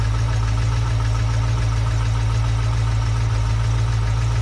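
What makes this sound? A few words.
car engine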